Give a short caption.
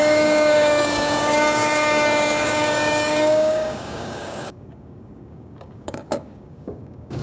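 Router table with a straight bit.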